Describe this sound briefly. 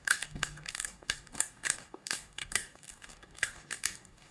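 Crisp panipuri (golgappa) shells crunching as they are chewed close to the microphone, a dense run of sharp crackles.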